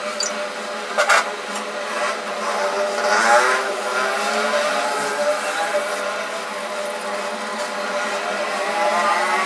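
Toothbrush scrubbing a soapy laptop motherboard: a steady wet, rasping brushing, with one sharp click about a second in. Near the end the sound changes abruptly and a deeper rumble comes in.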